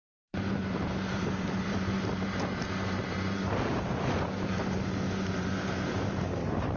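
Motorboat engine running at a steady speed, a low hum under the rush of water and wind buffeting the microphone; it cuts in abruptly about half a second in.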